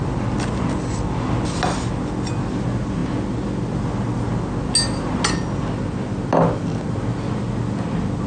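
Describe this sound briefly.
Light clinks and knocks of tableware being handled and set down: chopsticks on a ceramic plate and dishes placed on the table, a few sharp ones spread apart.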